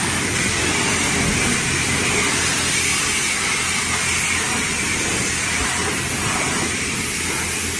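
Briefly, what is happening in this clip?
Touchless car wash water jets spraying over the car in a steady, even hiss, with a low steady hum underneath.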